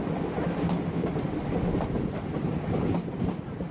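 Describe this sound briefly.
Metre-gauge passenger train running, heard from an open coach window: a steady rumble with wheels clicking over the rail joints.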